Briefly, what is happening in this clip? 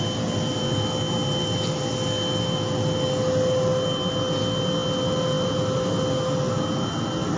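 Henry vacuum cleaner's motor running with a steady whine.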